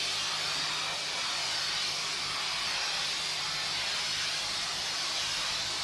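Two-part spray foam gun spraying polyurethane foam insulation, a steady loud hiss.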